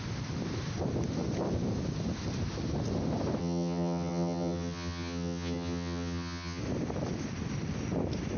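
Wind buffeting the microphone: a loud, low rush with no steady tone that grows stronger about half a second in and keeps rising and falling in gusts.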